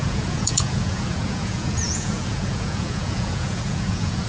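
Steady low outdoor rumble. Two sharp clicks come close together about half a second in, the loudest sounds here, and a faint, brief high chirp follows about one and a half seconds in.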